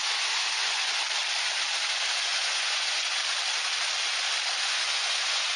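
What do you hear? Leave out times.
Small waterfall pouring over rocks into a pool: a steady, even rush of splashing water, mostly hiss with little low rumble.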